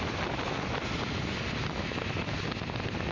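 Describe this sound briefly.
Jet airliner engines running as the aircraft taxis.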